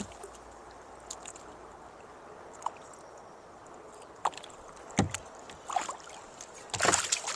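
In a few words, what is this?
water splash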